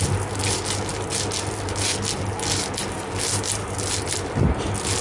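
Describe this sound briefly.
A wet hand squeezing and pressing warm boondi into laddoos: soft, irregular squishing and crackling of the small fried pearls. A low steady hum sits underneath.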